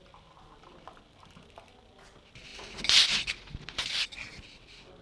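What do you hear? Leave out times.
A hand rubbing and fumbling against a GoPro camera's housing.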